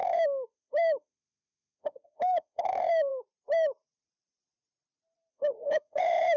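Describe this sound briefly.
Spotted dove (tekukur) cooing, played as a recorded lure call: phrase after phrase of low, rolling coos, loud and distorted.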